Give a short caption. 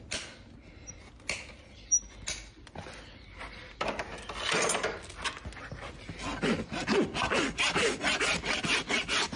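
A few sharp clicks.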